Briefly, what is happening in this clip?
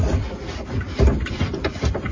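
Plastic threaded fittings of an RV black tank flush check valve being unscrewed by hand: scattered light clicks and rubbing of plastic.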